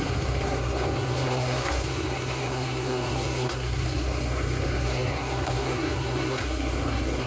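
Small gasoline engine of a vertical hydraulic log splitter running steadily, with a few sharp cracks and knocks at uneven times as logs are split and handled on the table.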